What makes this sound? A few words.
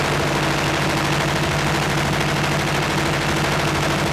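diesel engine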